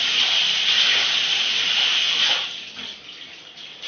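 Water running steadily from a tap, shut off about two and a half seconds in.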